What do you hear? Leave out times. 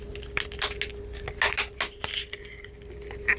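Tightly sealed packaging of cream foundation refills being pried and torn open: scattered small crinkles and sharp clicks.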